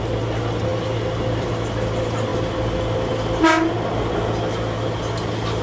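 Odakyu 3100-series NSE Romancecar running, heard from its front observation seat: a steady low hum of the moving train, with one short horn toot about three and a half seconds in.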